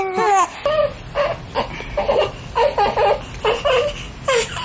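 Newborn baby crying: a loud wail that ends about half a second in, then short, softer whimpering cries about twice a second.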